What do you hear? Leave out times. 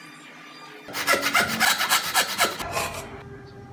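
A pencil scratching lines onto a wooden carving blank.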